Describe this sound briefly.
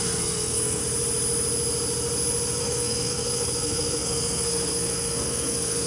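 Diesel-pump test bench running a Bosch CP1 common-rail high-pressure fuel pump on its drive coupling: a steady mechanical drone with a constant whine.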